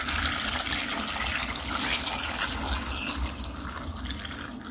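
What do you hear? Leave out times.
Hot soy-sauce pickling brine poured from a pot onto garlic scapes in a glass bowl.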